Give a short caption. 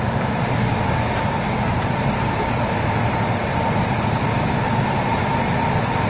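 InterCity passenger train running along the track, heard from inside a carriage: a steady, even rumble of wheels on rails.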